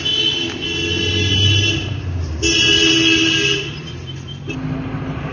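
Vehicle horns honking in street traffic: one long blast of about two seconds, then a shorter one about a second later, over a steady low traffic rumble.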